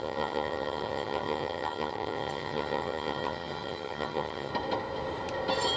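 Soundtraxx Tsunami sound car decoder in a model boxcar playing freight car rolling sounds through its small speaker: a steady generator hum with wheel clicks over rail joints two or three times a second, and a brief high flange squeal near the end.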